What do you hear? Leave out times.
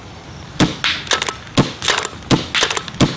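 Pump-action paintball marker (Sanchez Machine SM1 with CCM internals), its barrel wrapped in a cloth 'cloud dampener' sleeve, fired in quick succession.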